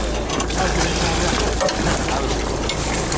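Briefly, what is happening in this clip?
Steady low rumble aboard a boat at sea, with wind on the microphone.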